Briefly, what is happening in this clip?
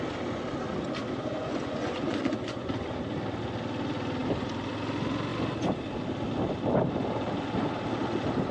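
Motorcycle engine running as the bike rides along a road.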